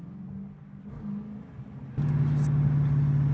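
Dodge Challenger R/T's 5.7-litre Hemi V8 pulling under throttle, heard from inside the cabin. About one and a half seconds in it goes to full throttle and becomes suddenly much louder, holding a strong steady drone with a deep rumble underneath near the end.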